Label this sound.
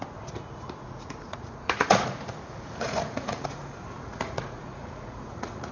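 skateboard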